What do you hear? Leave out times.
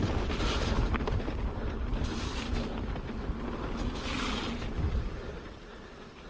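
Wind buffeting the camera microphone over the rumble of mountain-bike tyres on a dirt trail, with scattered clicks and rattles from the bike.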